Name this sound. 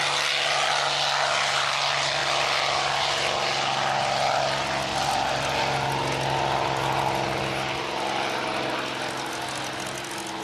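aircraft engine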